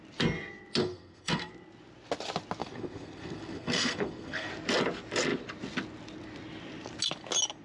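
Metal clanks and scrapes from a wrench and hands working a leaf-spring wet bolt and its nut at the spring eye of a trailer suspension. Four sharp clanks with a short ring come about half a second apart at the start, then scattered clicks and rasping scrapes, with two sharp clicks near the end.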